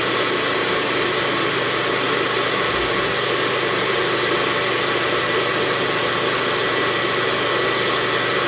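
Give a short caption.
Single-serve blender motor running steadily as it blends a liquid egg mixture.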